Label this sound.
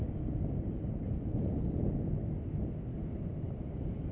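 wind noise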